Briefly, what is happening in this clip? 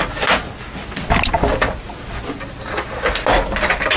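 Plastic case of a Commodore 128 clicking and creaking as its top half is pried off and the latching tabs let go.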